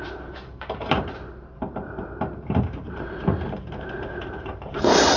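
Hand screwdriver backing a screw out of a motherboard in a metal PC case: scattered light clicks and ticks of the bit and fingers on metal, then about five seconds in a short, loud scraping rattle.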